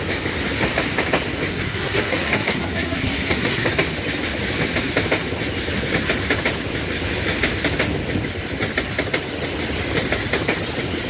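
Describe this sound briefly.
Coal train's open-top freight wagons rolling past close by, their steel wheels clattering steadily over the rail joints.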